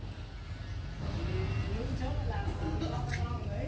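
A low, steady engine rumble, with faint distant talking coming in about a second in.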